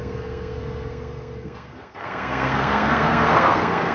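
City street traffic, swelling to a steady rush about two seconds in as a car drives up, with a low engine note beneath. Before that, a quieter low hum with a single steady held tone.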